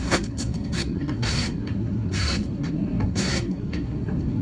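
Cordless drill-driver backing out the screws that hold a 3D printer's X rail to its Y rail, in short bursts about once a second, some with a thin high whine, over a steady low hum.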